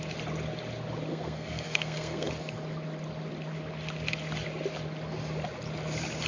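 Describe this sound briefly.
Water lapping against the hull of a small fishing skiff, with a steady low hum underneath and a few light clicks and brief swishes.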